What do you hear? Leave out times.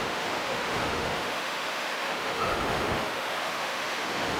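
Steady, loud rush of wind over a 360 camera's microphones in paramotor flight, with the paramotor engine's faint steady drone underneath.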